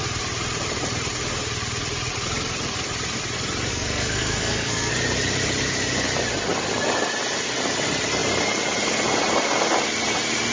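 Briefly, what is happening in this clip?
BMW GS adventure motorcycle engine running at low speed with a steady low rumble.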